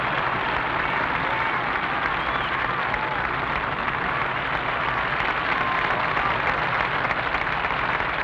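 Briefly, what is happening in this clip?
A large golf gallery erupts in a sudden roar of cheering and applause as a birdie putt drops on the final green.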